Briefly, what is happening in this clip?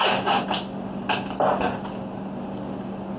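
Green painter's tape being handled, torn and pressed down on a towel-wrapped tumbler.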